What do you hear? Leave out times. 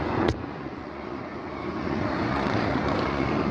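Intermodal freight train of pocket and container wagons passing at speed: a steady noise of wheels running on the rails.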